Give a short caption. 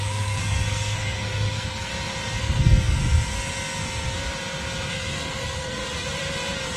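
Small quadcopter drone (Feima Robotics J.ME) flying, its propellers giving a steady, even-pitched hum while it circles in an automatic orbit.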